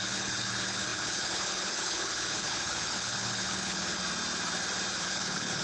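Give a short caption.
Cordless drill boring a hole through thin sheet-steel bracket, the motor running steadily with the bit grinding in the metal.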